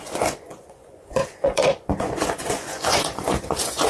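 A small shipping box and its packaging being opened by hand: irregular tearing, rustling and crinkling, with a louder thump near the end.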